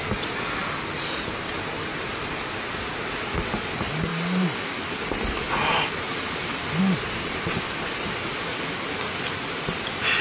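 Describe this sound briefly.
Steady rushing of a waterfall.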